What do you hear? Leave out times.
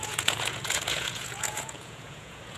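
Plastic snack wrapper crinkling and crackling in irregular bursts as a macaque handles it and eats from it.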